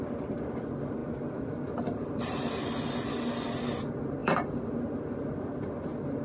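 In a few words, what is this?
hairspray can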